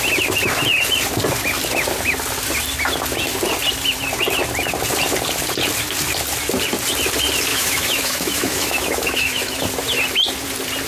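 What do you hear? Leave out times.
Many ducklings peeping continuously, their short high chirps overlapping, with two sharp knocks.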